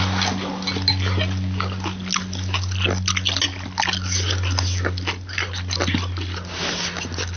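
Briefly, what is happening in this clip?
People chewing and crunching food close to the microphone, with many short crisp bites and wet clicks.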